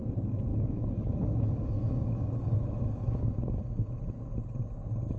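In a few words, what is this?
bicycle riding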